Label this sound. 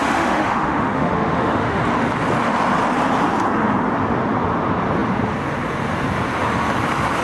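road traffic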